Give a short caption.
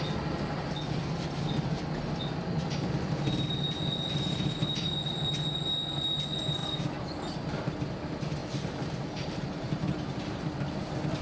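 Scania L94UB single-deck bus heard from inside the saloon, its nine-litre five-cylinder diesel pulling hard with the engine note rising and falling through the gear changes.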